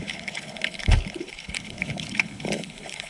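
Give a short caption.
Underwater sound picked up by a GoPro in its housing.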